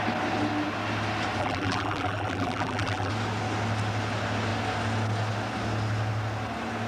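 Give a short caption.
Class 55 Deltic diesel locomotive running at low revs with a steady, deep drone from its Napier Deltic two-stroke opposed-piston engines.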